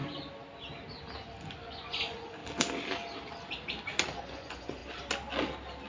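Chewing and crunching of crisp pani puri shells: a run of sharp crackles and clicks from about two and a half seconds in, with faint bird chirps in the background.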